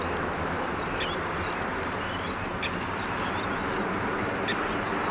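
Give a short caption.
Qantas Airbus A330-300's jet engines heard from the ground as it climbs away after takeoff.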